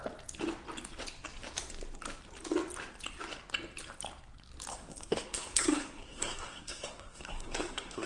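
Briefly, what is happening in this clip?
Two people biting and chewing fresh red and green grapes close to the microphone: a steady run of juicy, crunchy bites and wet chewing with many small sharp clicks.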